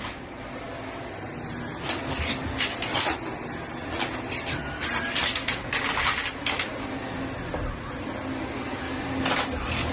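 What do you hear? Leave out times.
Vacuum cleaner with a powered floor head running steadily on carpet, with clusters of sharp crackling rattles as loose debris is sucked up.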